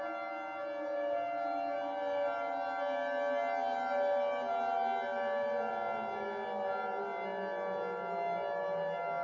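Emergency alert siren: a loud, dense chord of sustained tones, with its lower pitches sliding slowly downward.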